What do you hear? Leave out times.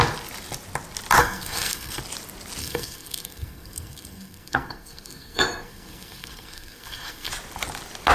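Hardened chocolate cups being pushed out of a flexible silicone mold and handled, giving irregular sharp clicks and taps.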